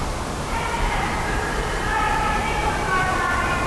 she can be heard often, on quiet sunday afternoons or at night. sometimes i see her passing-by at my door.
(Sony PCM D50)
Berlin, Germany, 1 May